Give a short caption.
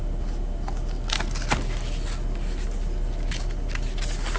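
Pages of a hardcover picture book being handled and turned: a few short papery rustles and swishes over a low steady hum.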